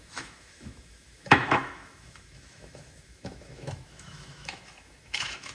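Kitchen clatter: scattered knocks and clinks of pots and utensils, the loudest about one and a half seconds in, with a few more near the end.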